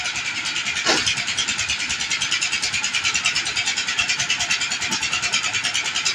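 Concrete mixer's engine running steadily with a fast, even chug, with one sharp knock about a second in; the sound grows louder just before the end.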